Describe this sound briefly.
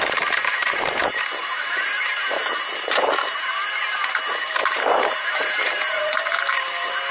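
CNC gantry stepper motors whining in short rising-and-falling sweeps as they move a 6-watt diode laser head through an engraving on spray-coated stainless steel, over a steady hiss.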